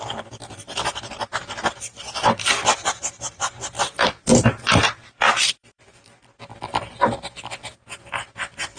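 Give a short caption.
Pencil scratching on paper in rapid short strokes as hair strands are shaded.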